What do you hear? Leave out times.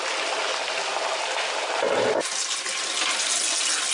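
A clay pot of azuki beans in water boiling on a gas burner: a steady bubbling hiss.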